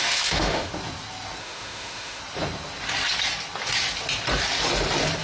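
Frying pan of gnocchi with clams in their shells being stirred and shifted on a gas stove grate: a heavy knock about half a second in, then scattered clatters and scrapes, with a quick cluster of sharp clicks near the end.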